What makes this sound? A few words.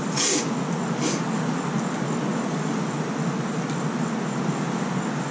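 snort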